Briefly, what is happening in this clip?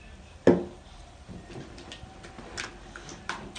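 Silicone spatula stirring glue and paint in a glass bowl: irregular light clicks and scrapes of the spatula against the glass.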